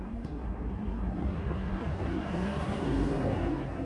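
Street traffic: a motor vehicle passing on the road, its engine hum and tyre noise swelling to a peak about three seconds in and then easing off.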